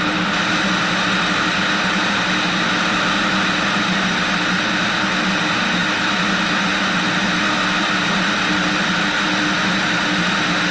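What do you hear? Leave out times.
Van's RV-10 light aircraft in cruise flight: steady drone of the piston engine and propeller with wind rushing past the camera mounted outside on the wing.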